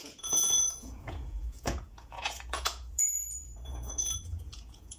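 Steel 16 mm SDS masonry drill bit clinking and clicking as it is handled and fitted into an SDS drill's chuck, with a few sharp knocks and short high metallic rings, the clearest about half a second in and again about three seconds in.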